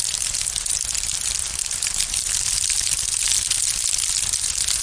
Avenue Casgrain, Montréal, Canada - WEATHER HAIL Fall on Dry Leaves, Subtle, 0.1m
Montréal, CANADA
Avenue Casgrain
REC: DPA 4060 x2 - AB